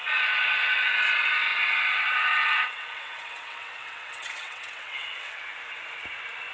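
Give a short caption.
HO scale diesel locomotive's sound-decoder horn.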